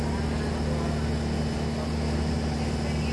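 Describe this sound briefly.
Airport apron noise.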